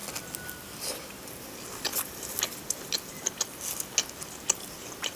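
A bite into a shawarma in lavash flatbread, then close-up chewing with an irregular scatter of sharp mouth clicks.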